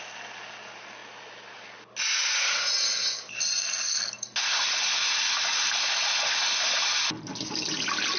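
Kitchen faucet running into a pot to rinse glutinous sticky rice. It comes on suddenly about two seconds in and stops abruptly after about seven seconds, followed by a few seconds of softer noise as the rice is handled.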